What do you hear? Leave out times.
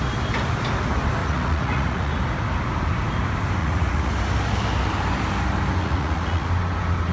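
Steady airport apron noise.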